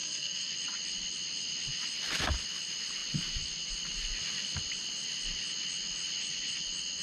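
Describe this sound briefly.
Steady high-pitched chorus of night insects.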